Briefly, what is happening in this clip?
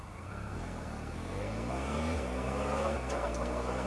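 Triumph Explorer motorcycle's three-cylinder engine running under way.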